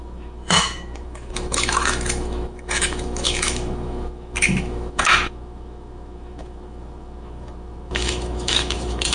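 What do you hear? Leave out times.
Kitchen prep sounds.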